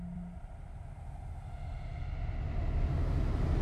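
A low vehicle engine rumble that grows steadily louder.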